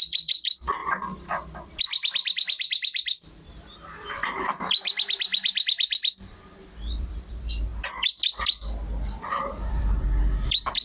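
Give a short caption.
A ciblek (bar-winged prinia) singing.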